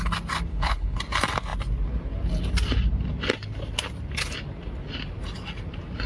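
Flaky freezer frost crunching and crackling as a fingertip presses and scrapes into it. A rapid run of crisp crackles comes first, turning sparser and softer after about four and a half seconds, over a steady low hum.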